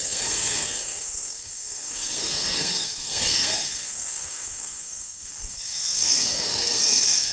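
Snake hissing: a run of long hisses that swell and fade several times.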